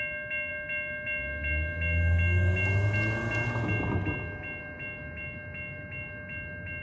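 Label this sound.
crossing bell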